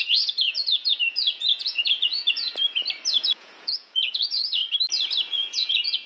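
Kecial kuning (Lombok yellow white-eye) singing a fast, continuous chatter of high, sharply rising and falling chirps and trills, with a brief break just before the middle.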